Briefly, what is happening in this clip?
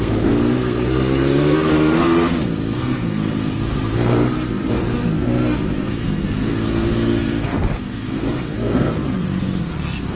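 Dirt bike engine, heard from on the bike while racing, revving up and dropping back again and again as it accelerates out of turns and shifts.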